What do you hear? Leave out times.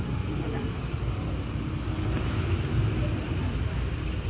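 Wire shopping cart rolling over a hard store floor: a steady low rumble, with a couple of faint rattles.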